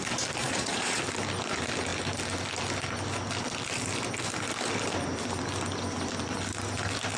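Plastic bag of birdseed crinkling and rustling in irregular bursts as it is handled and opened by hand.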